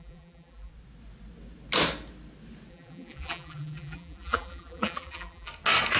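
A cable tie on the scooter's rear brake lever snipped with one sharp click about one and a half seconds in, then a few light clicks and a louder double click near the end from hands working at the swingarm, over near silence.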